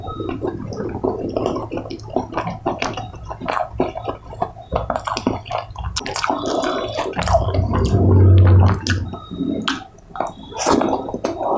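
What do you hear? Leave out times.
Close-miked chewing of a mouthful of fried rice eaten by hand.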